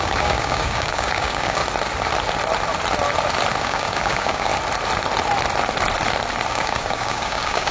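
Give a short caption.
Steady crackling noise dense with small clicks, with a faint steady tone underneath.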